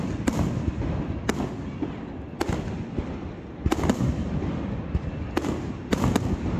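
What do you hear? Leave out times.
Aerial fireworks display: shells bursting one after another, dozens of sharp bangs over a continuous low rumble of explosions.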